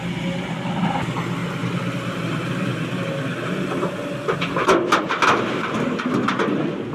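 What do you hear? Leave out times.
Heavy diesel engine of a Sany crawler excavator running steadily under load, with three loud clattering crashes of broken rock dumped from the bucket into a steel dump-truck bed.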